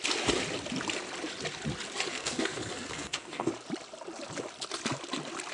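Water splashing, with many short quick splashes: a hooked golden dorado thrashing at the surface as it is brought to the net.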